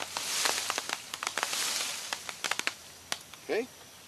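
Leafy branch of a wild black cherry tree being shaken by hand, its leaves rustling in surges about once a second that die away after about two seconds. Scattered sharp ticks run through it as small cherries drop onto a tarp.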